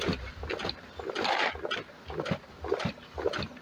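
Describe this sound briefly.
Wood-fired alpha Stirling engine running slowly, giving soft, uneven puffs and knocks.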